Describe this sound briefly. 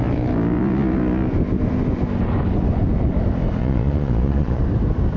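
Four-stroke dirt bike engine running under way, its pitch rising and falling with the throttle in a steady, continuous drone.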